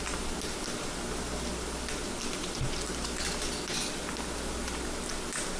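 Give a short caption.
Cockatiel husking millet seeds off a millet spray: a run of small, irregular beak clicks and cracks.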